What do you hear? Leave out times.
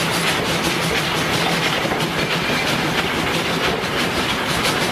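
Steam locomotive running at speed, heard from the cab: a steady rumble with wheels clattering over the rail joints.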